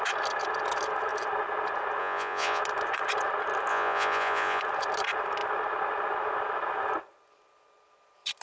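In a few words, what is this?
speaker wire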